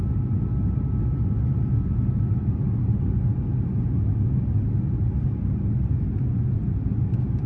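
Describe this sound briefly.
Steady low rumble of a jet airliner in flight, engine and airflow noise heard inside the cabin.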